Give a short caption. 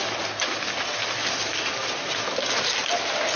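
Leafy branches rustling and crackling with sharp snaps as a thin branch is pulled down by hand, with a few short bird calls in the background.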